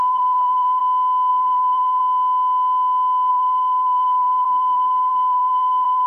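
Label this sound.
test tone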